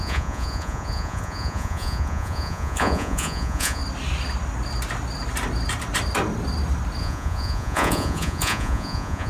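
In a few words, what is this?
cricket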